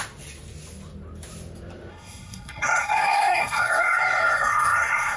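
A rooster crowing once, starting about three seconds in: one long call of nearly three seconds that steps down in pitch in stages before breaking off.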